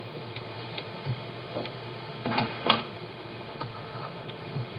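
A few faint, short clicks and light taps from small fly-tying tools and materials being handled at the vise, the two clearest about two and a half and three seconds in.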